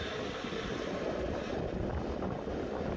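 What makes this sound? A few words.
tractor engine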